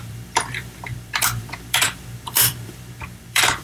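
Computer keyboard keys being typed at an uneven pace, about a dozen sharp clicks, one louder than the rest about two and a half seconds in.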